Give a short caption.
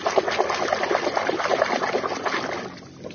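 Water sloshing and splashing as a hand swishes a muddy plastic toy car around in a basin of murky water to wash off the mud.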